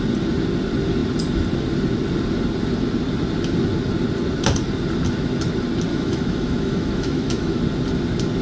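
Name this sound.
ladle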